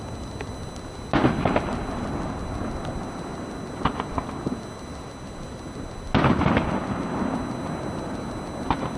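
Aerial firework shells bursting: two loud bangs about five seconds apart, each followed a moment later by a second bang, with fainter pops in between.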